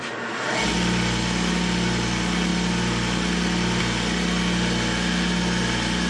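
Wood lathe switched on with a click, its motor spinning up over about a second and then running steadily with a low hum. It turns the pen blank while the freshly applied sand sealer dries.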